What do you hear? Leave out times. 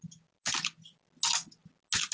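Computer keyboard typing: a string of uneven keystrokes, some in quick runs of two or three.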